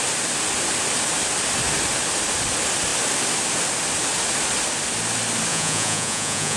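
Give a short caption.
Surf breaking and washing over a rocky shore, a steady rush of water noise with some wind on the microphone. The sound changes abruptly several times, and after the midpoint it becomes a brighter, steadier rush of water.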